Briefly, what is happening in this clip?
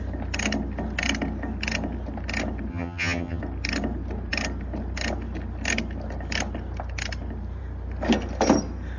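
A ratchet load binder being cranked to tighten a tie-down chain.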